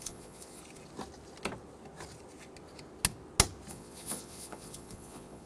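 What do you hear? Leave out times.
Scattered small plastic clicks and rattles as a wiring connector is worked off the back of a turn signal combination switch, its locking tab pried with a pick.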